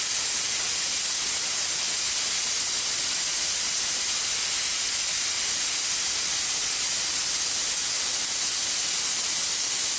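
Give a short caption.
Steady high hiss of a Kinetic Metallization cold-spray gun's gas jet blasting titanium powder onto a metal plate.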